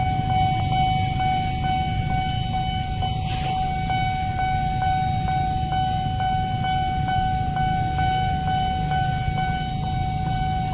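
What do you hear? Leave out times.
Railway level-crossing warning alarm sounding a continuous steady tone with faint regular pulsing, over a low background rumble.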